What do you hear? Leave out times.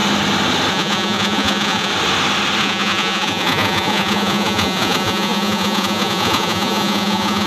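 New Holland combine harvester running steadily while its unloading auger discharges threshed rice grain.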